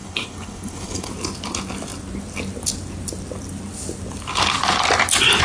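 Close-up eating sounds: a few faint mouth clicks, then about a second of louder chewing near the end.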